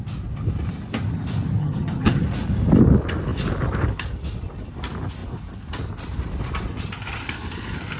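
Metal shopping cart rolling fast over a concrete sidewalk, its wheels and wire basket rattling, with a louder bump about two and a half seconds in.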